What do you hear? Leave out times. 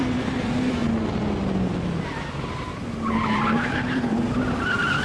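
Suzuki Swift rally car's engine being revved up and down continuously as it is driven hard through tight turns and slaloms.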